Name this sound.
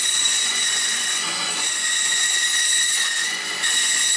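band saw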